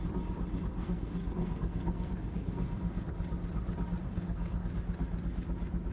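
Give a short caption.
1916 Case 80 HP steam traction engine running under belt to a fan, its exhaust chuffing fast and evenly over a steady hum.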